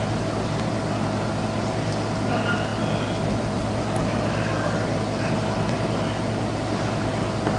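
Steady low electrical hum and hiss of an open microphone line, with a thin steady tone above it.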